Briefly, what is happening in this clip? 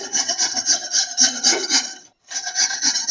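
An onion being grated on a flat metal hand grater.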